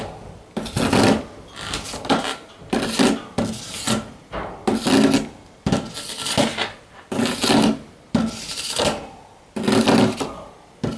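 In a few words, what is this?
balloon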